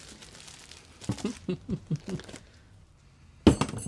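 Cardboard power-supply box being opened and handled, with a short sharp clatter about three and a half seconds in.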